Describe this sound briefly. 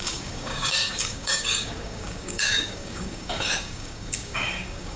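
Metal spoon scraping and clinking against a ceramic plate as rice is scooped up, a few scattered clicks.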